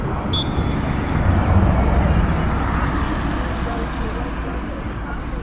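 A referee's whistle, one short blast about half a second in, over distant voices on the pitch and a steady low rumble.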